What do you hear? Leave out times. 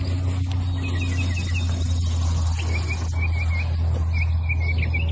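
Outdoor ambience.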